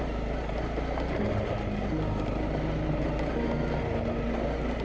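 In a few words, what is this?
motorcycle engine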